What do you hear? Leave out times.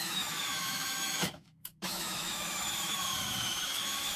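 Bosch GSR 18V-55 brushless cordless drill/driver boring into wood with an auger bit.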